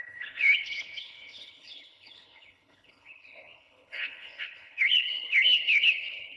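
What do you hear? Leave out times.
Songbirds chirping and singing in short repeated phrases, some falling in pitch.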